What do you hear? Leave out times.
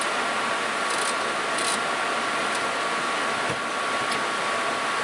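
Steady rushing cabin noise on an MD-80 flight deck in flight.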